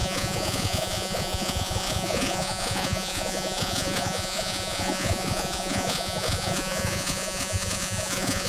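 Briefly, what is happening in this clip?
Oxy-acetylene brazing torch flame hissing steadily while a copper refrigerant line is brazed to the condenser's service valve.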